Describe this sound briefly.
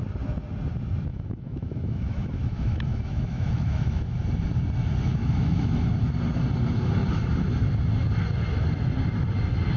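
Boeing 757-200's twin jet engines at takeoff thrust during the takeoff roll and lift-off.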